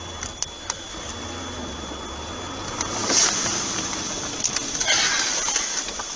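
Steady cabin and road noise from a moving vehicle, with a few sharp clicks, the loudest about four seconds in.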